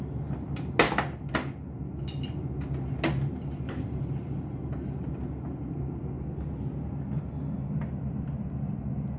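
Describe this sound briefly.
Scattered sharp clicks and knocks of a laser printer's plastic panels and parts being handled and fitted, a dozen or so at irregular intervals, over a steady low hum.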